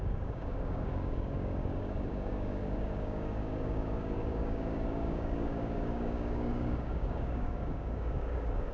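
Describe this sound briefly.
Triumph Tiger Explorer 1200's three-cylinder engine pulling on the road, its note climbing in pitch under acceleration several times and dropping back between, over a heavy low rush of wind and road noise.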